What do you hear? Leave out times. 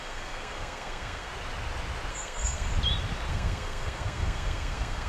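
Outdoor woodland ambience.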